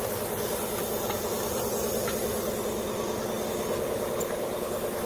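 Car engine running steadily at idle, an even hum with a light hiss.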